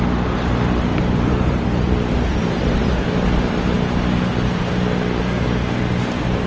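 A distant motor drones steadily at an even low pitch, over a continuous hiss of wind and open air.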